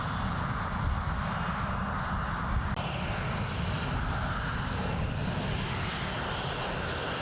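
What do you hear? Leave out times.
Panavia Tornado's twin RB199 turbofan engines running at taxi power as the jet rolls along the taxiway: a loud, steady high whine over a rumble.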